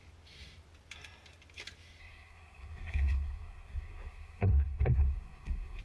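Paper checklist rustling and small clicks of handling in a light aircraft's cockpit with the engine off, then two loud dull thumps close together a little past the middle, the loudest sound.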